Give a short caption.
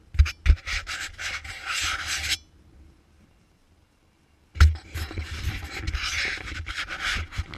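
Handling noise on the camera's microphone: close rubbing and scraping with knocks and a heavy low rumble, as skin or clothing brushes against the camera. A short burst comes first.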